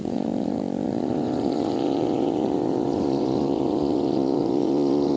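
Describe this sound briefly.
Small two-stroke chainsaw engine powering a homemade ice kart.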